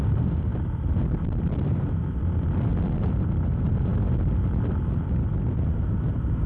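Steady rush of wind on the microphone over the running engine of a Yamaha Sniper 150 motorcycle on the move.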